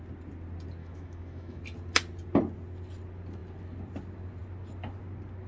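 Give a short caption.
Antler pressure flaker working the edge of a flint biface: irregular sharp clicks and snaps as pressure flakes pop off the stone, some loud, spread across the whole stretch, over a steady low hum.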